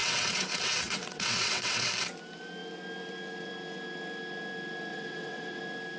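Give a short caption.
Wire-feed arc welding on steel.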